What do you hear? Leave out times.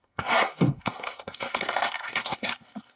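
Plastic wrapping being torn off a sealed box of football trading cards and crumpled, in irregular crinkling, crackling bursts, with clicks and scrapes as the cardboard box is opened and the packs are handled.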